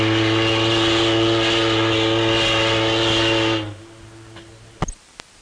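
The SS President Coolidge's steam whistle sounding one long, deep, steady blast that cuts off about three and a half seconds in, followed by a few sharp clicks.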